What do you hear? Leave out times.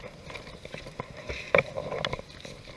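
Footsteps swishing and crackling through dry tall grass and brush, with irregular snaps and scrapes as stems and twigs brush against clothing.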